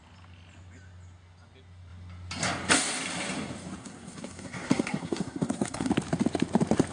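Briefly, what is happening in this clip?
A fairly quiet stretch with a low steady hum and a few faint clicks and chirps.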